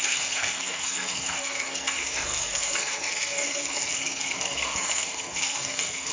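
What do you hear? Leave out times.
Gas metal arc welding on a steel pipeline joint: the arc gives a steady crackling hiss. Under it runs a steady low machinery hum.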